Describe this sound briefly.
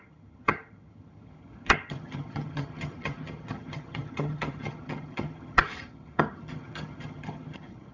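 Chef's knife chopping garlic cloves on a wooden cutting board.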